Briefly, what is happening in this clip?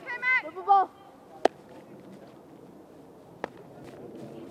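A high-pitched shouted call.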